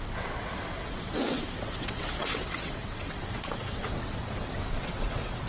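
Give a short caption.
Small twig fire crackling in a folding metal fire stand: a few sharp pops over a faint steady hiss.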